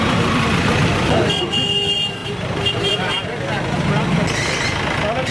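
A vehicle horn sounds in two honks, about a second in and again about two and a half seconds in, over street chatter and traffic noise.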